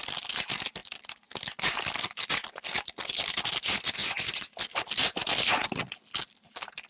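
Plastic wrapper of a trading-card pack crinkling as the pack is opened by hand: dense crackling that thins to scattered clicks about five and a half seconds in.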